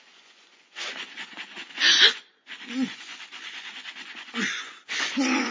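Heavy panting breaths broken by short, strained grunts with falling pitch.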